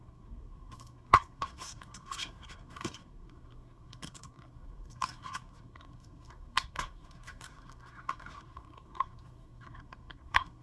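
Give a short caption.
A small screwdriver prying open the plastic case of an AC LED driver: irregular scraping and sharp plastic clicks, a few of them loud.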